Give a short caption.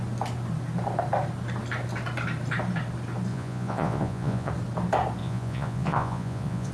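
Pit bull gnawing on a chew held between its paws.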